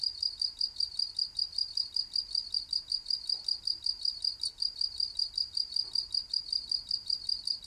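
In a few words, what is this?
cricket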